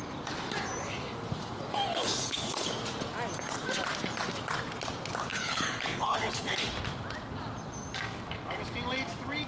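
Tennis ball struck by rackets and bouncing on a hard court during a rally: a run of sharp hits, the loudest just before two and a half seconds in, with short voices around them.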